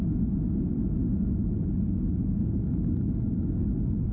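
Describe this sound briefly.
Cabin noise inside a Boeing 737-800 as it lands.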